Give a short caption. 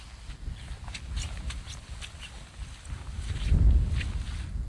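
Strong gusty wind buffeting the microphone.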